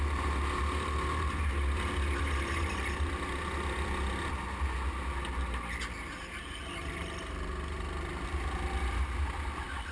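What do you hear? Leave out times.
Go-kart running at speed on an indoor track, its motor droning steadily.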